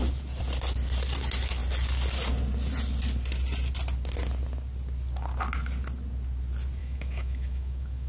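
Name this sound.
aluminium foil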